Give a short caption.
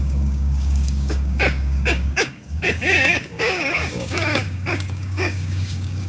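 Hamadryas baboons calling at close range.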